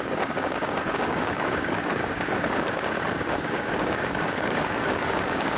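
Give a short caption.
BMW R1100GS motorcycle's boxer-twin engine running under way, with wind noise on a camera mounted on the bike.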